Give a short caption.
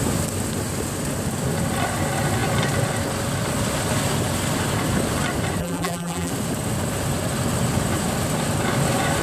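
Motorised rail draisine riding along narrow-gauge track: its engine running steadily and its wheels rolling on the rails.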